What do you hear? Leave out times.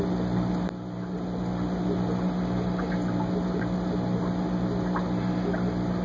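Aquarium air pump humming steadily, with air bubbling up through the volcano bubbler ornament and small ticks of bubbles.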